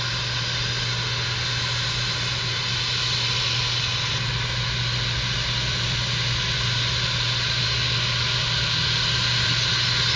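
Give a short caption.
Steady aircraft jet noise from the airfield.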